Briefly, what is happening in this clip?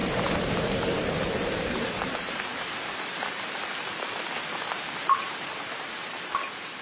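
Steady rain falling.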